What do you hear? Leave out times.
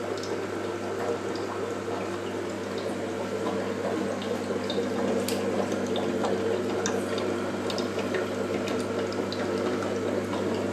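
Aquarium filtration running: a steady pump hum under trickling water, with scattered small drips.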